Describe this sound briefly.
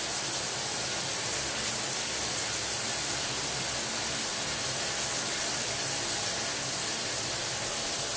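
Shower running: a steady, even hiss of water spraying down, with no breaks.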